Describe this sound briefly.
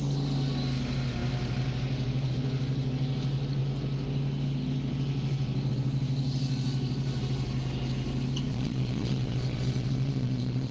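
Gravely mower's engine running steadily at mowing speed, a constant low hum with its overtones.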